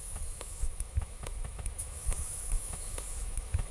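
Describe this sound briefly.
Sound collage of classroom objects being handled, a whiteboard marker and a swivel chair among them.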